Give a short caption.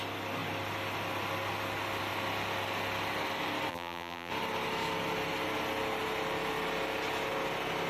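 Richpeace computerized single-needle quilting machine running: a steady machine hum made of several held tones that shift in pitch and level in stretches as it works.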